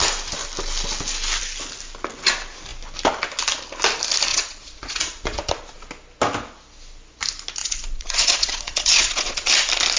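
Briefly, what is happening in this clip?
Foil trading-card pack and its packaging being crinkled and torn open by hand: irregular crackling rustles with short pauses.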